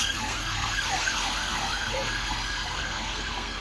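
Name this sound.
siren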